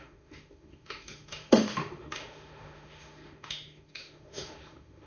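Spoons and chopsticks tapping and clinking against ceramic bowls and a pan during a meal: a few scattered, short clicks, with one louder clink a little under two seconds in.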